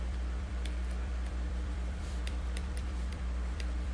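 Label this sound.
stylus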